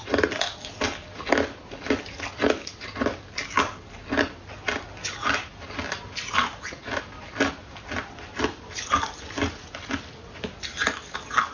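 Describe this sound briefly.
Hard ice cubes crunched and chewed between the teeth.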